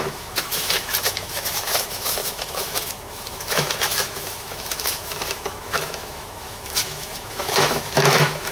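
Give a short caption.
Small plastic toy stamps being set into the slots of a plastic stamp-set case: irregular clicks and light knocks of plastic on plastic, with no steady rhythm.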